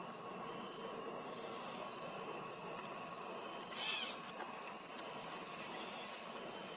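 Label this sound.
cricket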